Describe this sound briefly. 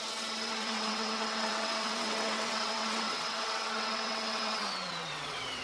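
A hand-held random orbital sander sands a hickory handle.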